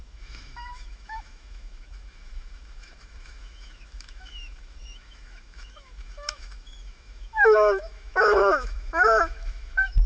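A dog barking three times in quick succession in the second half, after faint high whines earlier on. A single dull thump follows the barks.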